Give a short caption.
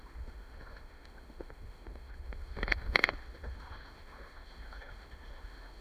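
Lake water sloshing and splashing close against the side of a small jon boat, over a low steady rumble.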